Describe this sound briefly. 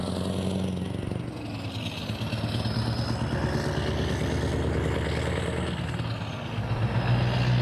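Heavy Scania trucks driving past one after another, their diesel engines running loud and steady, one of them a V8 with open pipes. Truck horns sound several times.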